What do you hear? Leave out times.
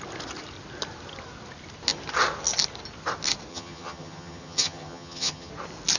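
Knife cutting green onion stalks held in the hand: irregular small crisp clicks and snips, with a couple of short swishes.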